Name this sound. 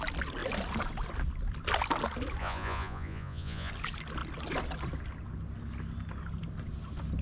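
paddle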